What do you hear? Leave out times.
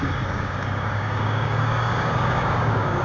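Freightliner Coronado semi tractor driving by, its diesel engine running steadily and getting louder as the truck comes closer.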